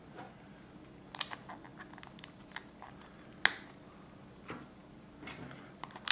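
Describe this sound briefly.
LEGO plates clicking and snapping as they are handled and pressed together.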